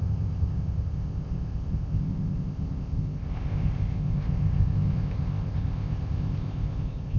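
Engine of a 1973 Dodge B300 Minnie Winnie motorhome rumbling as it drives up and pulls to a stop close by, getting louder as it approaches.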